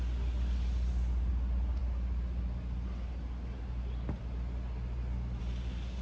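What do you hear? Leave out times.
City street traffic.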